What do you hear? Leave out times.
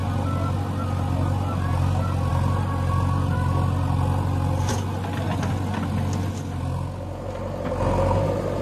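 Diesel engines of a JCB backhoe loader and a John Deere 5050D tractor running steadily under work.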